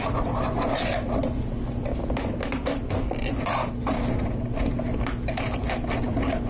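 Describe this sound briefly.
Hard plastic LEGO Technic parts clicking and knocking as they are handled and pressed together, pins and axles pushed into beams, in irregular clicks throughout. A steady low hum runs underneath.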